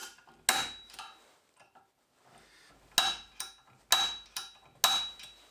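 A center punch struck into steel angle iron clamped in a bench vise, marking a hole for drilling. The strikes are sharp metallic clicks with a brief ring. There are five hard ones, two near the start and three in the second half, with lighter ones in between.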